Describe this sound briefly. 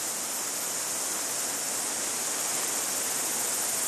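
Fast, shallow river water rushing over a boulder riffle and rapids: a steady, unbroken hiss of running water.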